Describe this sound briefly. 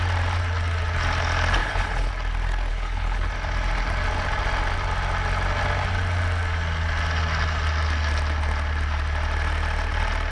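Onboard engine sound of a racing vehicle at speed on a track, running continuously with a heavy low rumble and its pitch shifting as it accelerates and lifts.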